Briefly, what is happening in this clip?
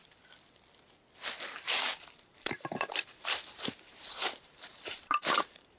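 Hatchet splitting small pieces of firewood into kindling on a wooden chopping stump.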